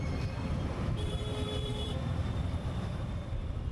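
Wind buffeting the microphone and road noise while riding a two-wheeler through city traffic. A vehicle horn sounds briefly about a second in.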